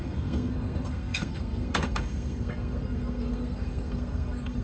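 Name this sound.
dog eating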